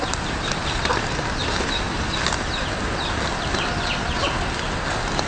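Fresh coconut-leaf strips rustling and clicking as they are woven by hand into a basket. Underneath is a steady outdoor background hiss, with a run of short, high, falling chirps through the middle.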